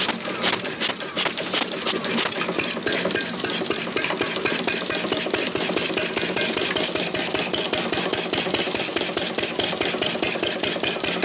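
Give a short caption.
1901 Triumph prototype motorcycle engine running as it is ridden, each firing a sharp pop.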